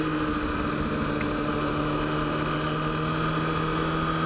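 Motorcycle engine running at a steady pitch while riding, with wind noise over the microphone; the engine note creeps slightly higher near the end.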